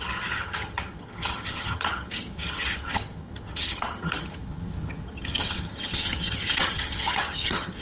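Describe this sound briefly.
Wrappers of two Magnum chocolate bars crinkled and rubbed between fingers close to the microphone.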